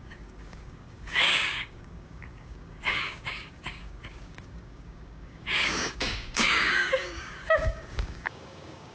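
A dog snorting and snuffling in short breathy bursts with its nose pushed into an armchair cushion. Near the end there are a few short, sharp squeaks, the loudest of them about seven and a half seconds in.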